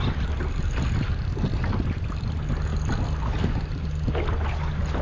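Wind buffeting the microphone over a steady low hum aboard a small aluminium skiff at sea, with a few faint knocks.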